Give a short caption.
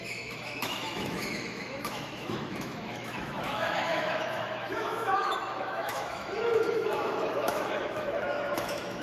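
Doubles badminton in a large indoor hall: sharp racket hits on the shuttlecock and short sneaker squeaks on the court floor, with players' voices and a steady low hum underneath.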